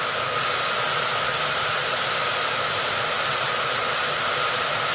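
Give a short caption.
Cooling fans of a Dell PowerEdge M1000E blade chassis running loud after power-up: a steady jet-engine-like rush with a constant high whine on top.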